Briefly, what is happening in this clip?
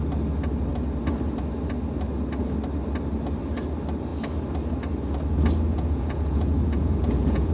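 Straight-piped exhaust of a 1998 Dodge Dakota heard from inside the cab while driving, a steady low drone.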